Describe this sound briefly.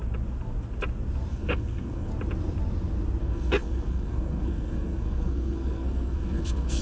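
Steady low rumble of engine and road noise inside a moving vehicle's cabin.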